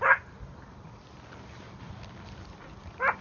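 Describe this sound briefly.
A dog barking at a calf it is driving, in short sharp yaps.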